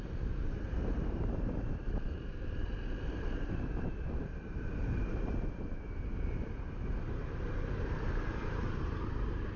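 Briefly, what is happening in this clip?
Motorbike engine running under way, mixed with heavy wind rush on the microphone.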